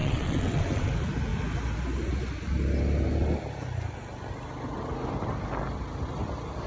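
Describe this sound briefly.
Motorbike engine running as the bike rides along a street, with wind buffeting the microphone and road noise.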